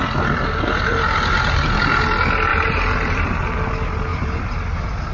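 A tractor passes close by on the sand, its engine running steadily with a held hum and whine. It grows a little louder towards the middle and then eases off.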